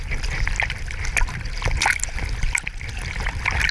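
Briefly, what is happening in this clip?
Choppy water splashing and sloshing against a camera riding at the waterline on a swimming Labrador retriever.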